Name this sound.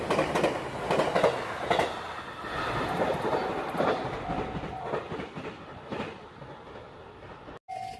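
level crossing bell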